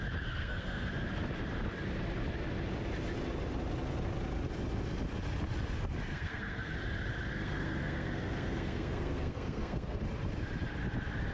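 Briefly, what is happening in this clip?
Sodi SR4 390cc rental kart running flat out on track, its four-stroke engine note rising and falling with brief dips a few times, under dense mechanical and road noise.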